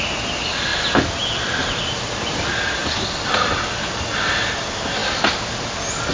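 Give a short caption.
Woodland birds chirping and singing.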